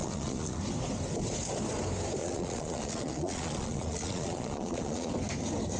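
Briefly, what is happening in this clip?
Steady wind noise on the microphone: an even rushing hiss with a low rumble under it.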